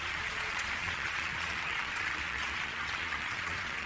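Large seated audience applauding, a steady, continuous clapping throughout.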